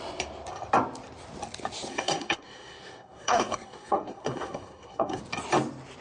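Metal clanks and knocks from a manual Wood-Mizer LX55 sawmill's bed, stops and clamp as a squared pine cant is shifted against the stops: about eight sharp hits, irregularly spaced, with some rattling between them.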